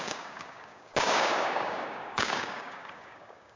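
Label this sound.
fireworks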